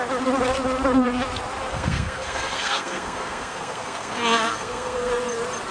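Honey bees buzzing around an open hive, individual bees flying close past the microphone with a hum that wavers in pitch and swells as each one passes. The colony is calm, not defensive.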